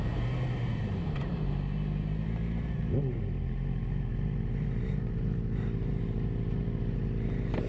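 Suzuki GSX-R sportbike engine heard from the rider's seat as the throttle is rolled off and the bike slows, its pitch dropping, with a brief rise in revs about three seconds in. It then settles into a steady idle as the bike comes to a stop.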